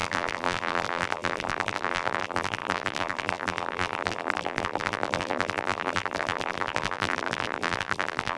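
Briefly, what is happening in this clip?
A crowd of guests applauding: dense, steady hand-clapping that goes on without a break.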